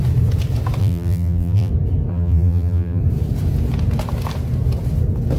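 Hands crushing crumbly chunks of dry sand and letting the loose sand pour through the fingers into a plastic bucket: a steady rustle with scattered crackles over a deep rumble.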